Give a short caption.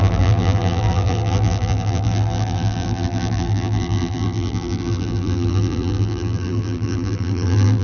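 Hennessey Venom F5's twin-turbo V8 running at low revs as the car pulls away slowly, its low drone fading as it moves off.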